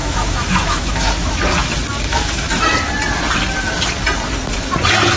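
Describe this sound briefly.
Shrimp frying faintly in a wok, with long chopsticks stirring and clicking against the pan now and then.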